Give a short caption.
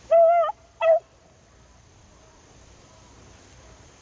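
Beagles baying while trailing a rabbit: two short calls.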